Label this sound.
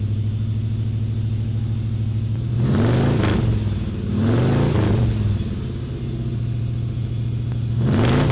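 car engine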